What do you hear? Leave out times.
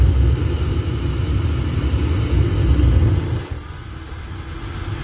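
Small centrifugal blower fan running at full speed: a steady rushing of air with a whine of several steady tones. Its outlet is held against a sealed airflow test chamber to build static pressure.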